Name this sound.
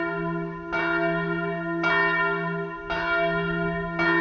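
church bell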